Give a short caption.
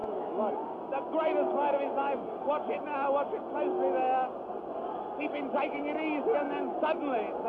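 Crowd uproar: many voices shouting and talking over each other, in old broadcast audio with a narrow, muffled range.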